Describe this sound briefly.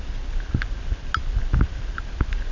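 Low, uneven rumbling and thumping of handling and wind noise on a handheld camera's microphone as it is carried along, with scattered light clicks.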